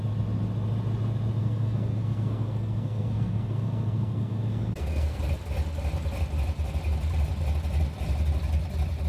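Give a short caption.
Engines of classic and muscle cars rumbling at low speed, one car after another. First comes a classic Chevrolet pickup's engine idling steadily.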